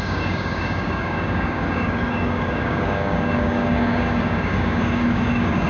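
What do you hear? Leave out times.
Diesel-hauled train running by, its engine hum and rail rumble growing louder over the stretch.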